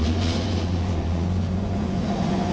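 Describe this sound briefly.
An engine running at a steady speed, a constant low drone.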